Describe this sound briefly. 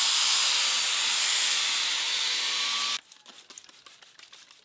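Angle grinder grinding a steel blade segment, running steadily with its pitch wavering under load.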